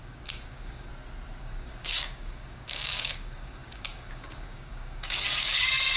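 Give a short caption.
Cordless drill with a polishing pad buffing a plastic gauge-cluster lens to take out hairline scratches.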